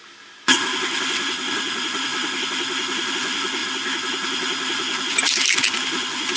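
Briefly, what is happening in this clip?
Wainlux K10 5 W laser engraver running through an engraving job.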